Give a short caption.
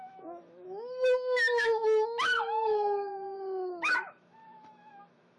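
Dachshund howling.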